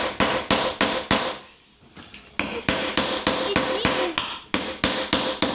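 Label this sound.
hammer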